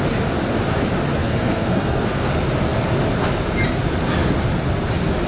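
Korail Class 3000 subway train running, heard from inside the passenger car: a steady, loud rumble of the wheels and running gear on the track, with a few faint clicks about two-thirds of the way through.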